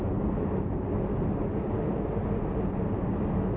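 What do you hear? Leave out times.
A car driving at expressway speed: steady tyre and engine noise with a low hum, unchanging throughout.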